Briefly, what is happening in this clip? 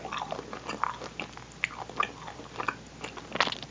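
A person chewing sticky, chewy Swedish candy with the mouth open: irregular wet smacking and clicking, the candy sticking to the teeth.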